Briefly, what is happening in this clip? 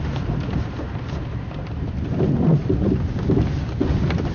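Rain pattering on a car's windshield and roof, heard from inside the moving car.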